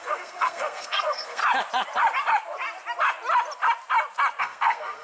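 Hunting dogs on a wild boar hunt, yelping and barking in quick, high-pitched calls, three or four a second.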